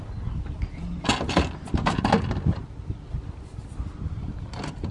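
Clunks and rattles of an aluminium-framed solar panel on tilt-mount brackets being lowered flat and shifted on the van's roof rails: a cluster of knocks about a second in and a few more near the end, over wind rumbling on the microphone.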